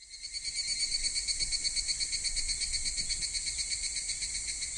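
Chorus of night insects such as crickets, a high, rapidly pulsing chirring that fades in over the first second and then holds steady.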